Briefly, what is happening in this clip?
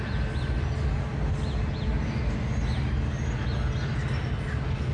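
Steady low rumble of an approaching diesel commuter train, with a few faint, short chirps from small birds now and then.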